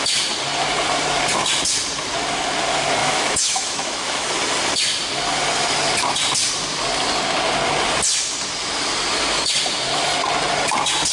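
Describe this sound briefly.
Four-nozzle high-viscosity sauce filling machine running through its fill cycle.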